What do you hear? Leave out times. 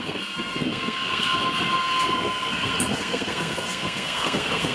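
A train running past on the tracks: wheels clattering over the rails with a steady high whine running through, the noise growing louder as it goes.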